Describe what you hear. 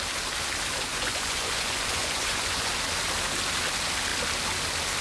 Soundscapes > Urban
A recording of water passing through a canal lock to fill up again.